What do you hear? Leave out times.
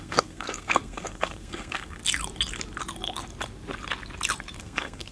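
Crisp, crackly crunching and chewing of a square Cheez-It cracker-crust pizza, close to the microphone. Repeated bites and crackles follow one another all through.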